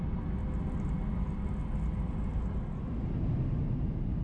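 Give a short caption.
Steady in-flight cabin noise of a Boeing 777-300ER at cruise: a constant low rumble of engines and rushing air.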